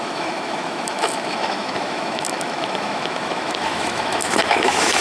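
ED2T electric train rolling slowly into the platform with a steady running noise, a few scattered clicks and squeaks, then a loud cluster of sharp clacks and squeals near the end as it arrives.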